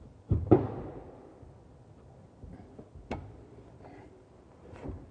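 Sharp clicks and knocks of a nut and the basin's fixing bolt being handled under a wall-hung ceramic wash basin: a loud pair of knocks under half a second in, then single clicks about three and four and a half seconds in.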